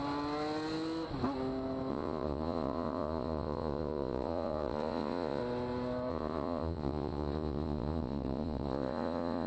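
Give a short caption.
Honda CBX 1000's inline-six engine through open pipes, accelerating through the gears. Its pitch climbs in several rising runs, each cut off by a sharp drop at a shift.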